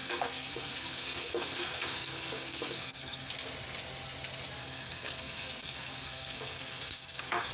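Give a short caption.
Vegetables sizzling in a hot nonstick wok while a wooden spatula stirs them, with scattered knocks and scrapes of the spatula against the pan.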